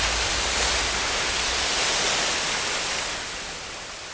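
A steady, hissing rush of noise like surf or spray, fading out gradually toward the end.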